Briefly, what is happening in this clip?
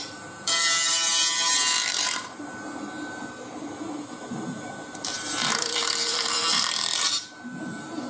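Dremel rotary tool running with a steady high whine while burrs are ground off a 3D-printed ABS plastic part.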